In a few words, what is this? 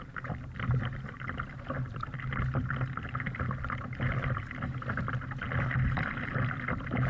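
water lapping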